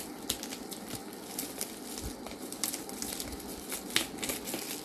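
Plastic parcel wrapping crinkling and rustling as fingers pick at its taped edges and scissors cut into it, with scattered small clicks.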